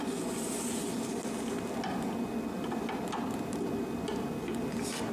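A sheet of paper being slid and lined up in a vinyl cutter by hand, with light rustling and about half a dozen scattered small clicks over a faint steady hiss.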